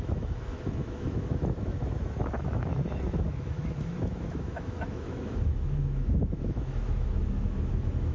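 Wind buffeting the microphone from a moving car, over the steady rumble of road and engine noise.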